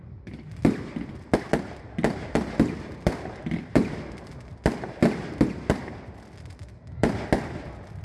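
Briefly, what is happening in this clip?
Fireworks display: aerial shells bursting in a long series of sharp bangs, each with a short echoing tail.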